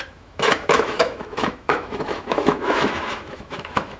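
Cardboard packaging being handled, as the insert is pulled out of a cardboard box. There are a few sharp knocks and taps in the first two seconds, then a scraping rustle of card against card.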